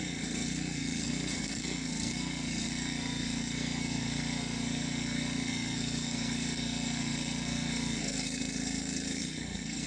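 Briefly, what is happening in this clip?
Honda GCV200 single-cylinder engine running a Craftsman pressure washer after its carburetor jet was cleaned. The engine note changes several times as the pump load shifts.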